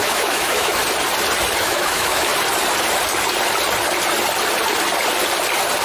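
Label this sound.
noise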